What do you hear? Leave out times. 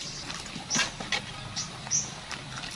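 Short high-pitched chirps of small birds, scattered throughout, with occasional sharp clicks from young macaques gnawing boiled corn cobs.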